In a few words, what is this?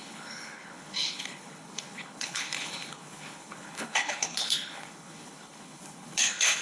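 torque wrench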